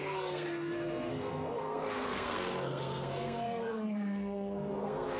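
American Le Mans Series race cars passing at speed, several engines at high revs overlapping, each one's pitch sliding as it goes by. A car rushes past close by about two seconds in, and another just before the end.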